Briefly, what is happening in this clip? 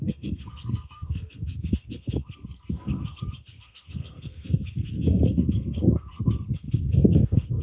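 Rural outdoor ambience.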